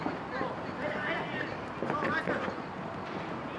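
A futsal ball being kicked several times, sharp thuds (the loudest just after the start, a cluster near the end), with players shouting to each other during play.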